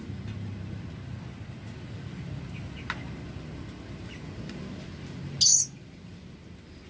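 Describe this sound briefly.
A pair of caged blue lovebirds giving short, sharp chirps now and then.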